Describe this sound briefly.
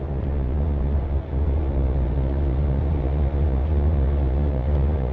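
Inside the cab of a MAN TGX 500 truck cruising on a motorway: a steady low drone from its six-cylinder diesel engine and the tyres on the road.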